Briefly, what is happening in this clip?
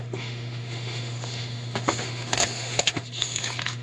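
Small cardboard toy boxes being shuffled and lifted out of a packed cardboard box.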